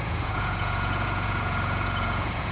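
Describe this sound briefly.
Telehandler engine running steadily as its hydraulic boom lifts a large wall form.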